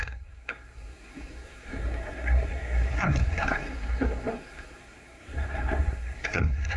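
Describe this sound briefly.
Wind rumbling on the microphone of a camera mounted on a kayak's deck, with scattered sharp knocks and rattles as the camera is adjusted and the paddle and gear are handled against the hull.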